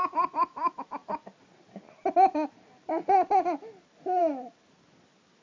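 Toddler in a fit of laughter: a quick run of high ha-ha laughs for about a second and a half, then three shorter bursts of laughing.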